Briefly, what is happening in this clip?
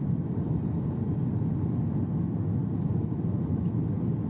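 Steady airliner cabin noise heard from inside the cabin: the even, low rush of the engines and the air streaming past the fuselage.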